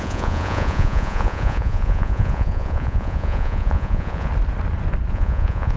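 Wind buffeting the camera microphone held out of a moving pickup truck's window, with the truck's road noise beneath it: a loud, rough low rumble that cuts off suddenly near the end.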